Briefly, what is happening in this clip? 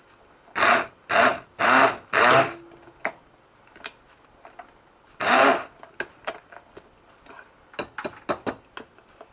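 Stick blender pulsed in short bursts, chopping tomatoes and garlic into a thick, chunky sauce.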